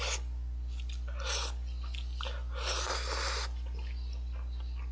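A person slurping instant cup-ramen noodles off chopsticks and chewing: three short slurps, the longest about three seconds in and lasting under a second, with small mouth clicks between them.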